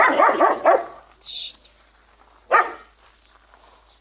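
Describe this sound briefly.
Dogs barking in short separate calls.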